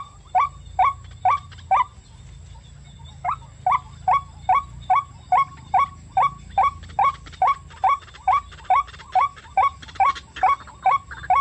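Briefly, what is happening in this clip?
White-breasted waterhen calling.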